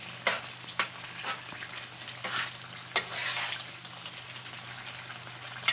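Spinach and minced meat bubbling and sizzling in the water the spinach has released, in a metal pot, with a steady low hum underneath. A spoon stirs the mixture, clicking against the pot a few times in the first half.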